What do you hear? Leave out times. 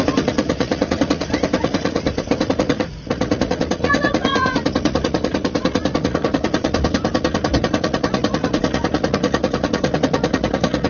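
A steel hyper coaster's chain lift clacking in a rapid, even rhythm as the train climbs the lift hill.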